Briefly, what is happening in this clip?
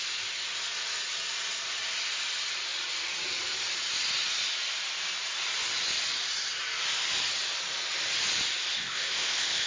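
A steam train running with a dense rumble and several sharp knocks and clanks.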